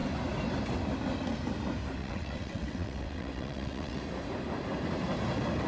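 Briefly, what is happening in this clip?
Freight cars of a long manifest train rolling past close by: a steady rumble of wheels on rail, swelling and easing slowly in loudness.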